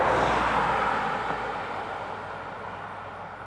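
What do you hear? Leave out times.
Two vehicles passing by on the road, each a whoosh of engine and tyre noise that swells and fades.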